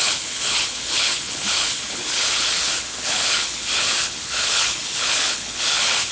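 Airbrush spraying a fine mist of transparent paint onto a T-shirt: a high hiss of air and paint that swells and eases about twice a second.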